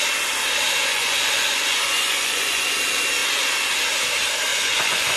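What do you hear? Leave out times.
Electric mixer running steadily, its motor giving an even whine while it beats cake batter.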